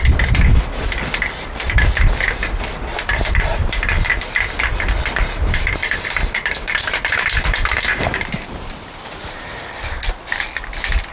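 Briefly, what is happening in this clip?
Close-up rubbing and scuffing by hand on the filler-coated rear wheel arch of a car.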